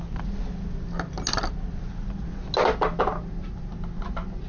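A few light clicks and clinks of small hard painting tools being handled, with a short cluster of them about two and a half seconds in, over a steady low hum.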